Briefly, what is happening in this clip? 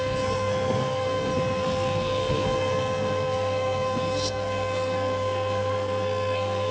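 Woodworking jointer running with a steady motor and cutterhead whine while a long board is fed across the cutterhead.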